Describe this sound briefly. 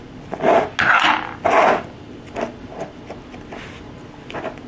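Fingers pressing and poking fluffy slime in a plastic tub.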